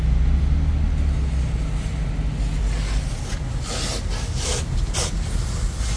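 Engine and road rumble heard from inside a car. Several brief hissing rushes come about three to five seconds in.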